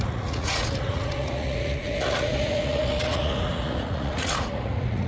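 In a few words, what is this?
knocks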